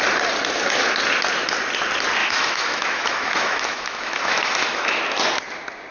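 Audience applauding, many hands clapping with single claps standing out; the applause dies away about five and a half seconds in, and one last clap sounds near the end.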